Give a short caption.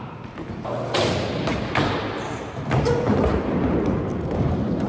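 Skateboard wheels rolling on a smooth skatepark floor, with many sharp knocks of the board throughout as the tail is popped and the board lands and slaps the ground during flatground tricks.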